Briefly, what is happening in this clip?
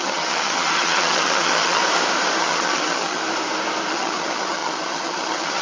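Vehicle engine running steadily, heard from inside an open cab, as the tyres push through floodwater on a sandy trail.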